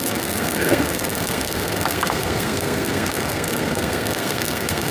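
Salmon frying in a pan on a small gas camp stove, sizzling with scattered pops and crackles of fat, over the steady rush of a mountain stream.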